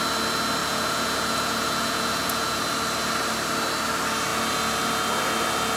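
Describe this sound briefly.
Semco VMC 1000 CNC bed mill, powered up with the spindle off, humming steadily with several steady whining tones from its drives while the axes are jogged; the higher tones shift slightly a couple of times.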